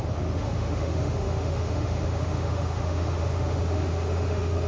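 Suzuki Bolan (Carry) van's small three-cylinder engine and road noise, heard from inside the cabin while driving: a steady low drone, with a faint steady whine joining about three and a half seconds in.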